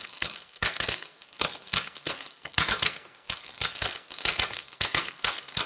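Firework battery (cake) firing a rapid series of shots, several sharp bangs a second over crackling sparks, with a brief lull about three seconds in.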